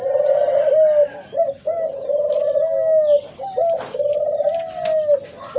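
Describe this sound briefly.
A flock of captive Barbary doves cooing without pause, many coos overlapping.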